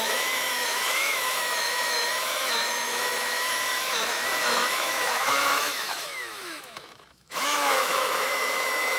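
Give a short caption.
Milwaukee M18 Fuel brushless cordless chainsaw running at full speed with a high whine, in three runs.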